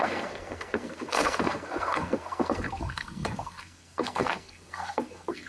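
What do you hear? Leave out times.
Water sloshing and splashing against a small boat, with irregular knocks and clicks of fishing gear being handled aboard.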